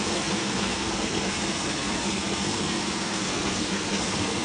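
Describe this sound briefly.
Rushing water running steadily, an unbroken even rush with no breaks.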